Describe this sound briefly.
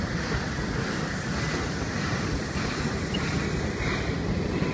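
Puffing Billy's narrow-gauge steam train, locomotive 6A, an NA class 2-6-2T tank engine, hauling its open carriages over a timber trestle bridge: a steady rumble and clatter of wheels on the rails.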